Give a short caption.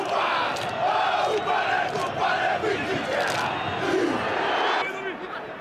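The New Zealand All Blacks performing the haka, a chant shouted together by the team, over the noise of a large stadium crowd.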